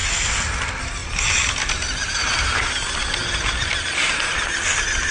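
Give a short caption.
A small electric motor and gearbox of a WPL C-14 1/16 RC crawler truck running with a steady whine, its tyres crunching over the gravel path, heard close up from the truck's onboard camera.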